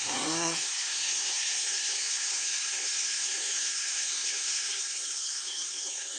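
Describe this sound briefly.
Steady hiss of pressurised gas rushing through a chest freezer's refrigerant lines during a system flush, blowing out of the open tube end.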